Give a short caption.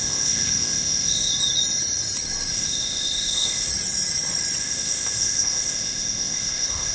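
Forest insects: a steady high buzzing chorus.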